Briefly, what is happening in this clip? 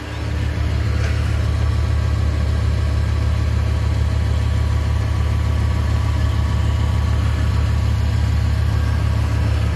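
Car engine idling: a steady low hum with a few light clicks.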